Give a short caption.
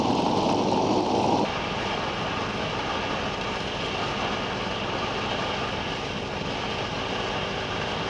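SnowDog tracked snow machine's small engine running as it travels over snow towing a sled.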